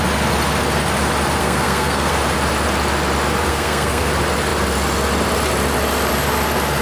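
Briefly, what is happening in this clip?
Shantui crawler bulldozer's diesel engine running under load as it pushes sand.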